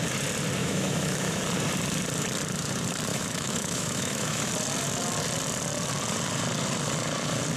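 Several racing garden tractors' small engines running together in a steady, continuous drone as they lap a dirt track, some rising and falling in pitch.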